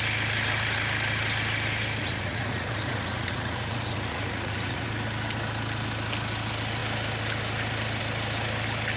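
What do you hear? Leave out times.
Small, gentle waves lapping onto a sandy reservoir shore, over a steady low rumble.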